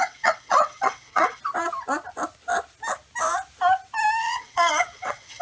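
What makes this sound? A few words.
puppy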